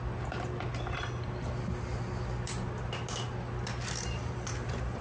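Light, irregular clicks and taps of a small socket ratchet and plastic push-pin fasteners being worked loose, about ten sharp ticks spread unevenly.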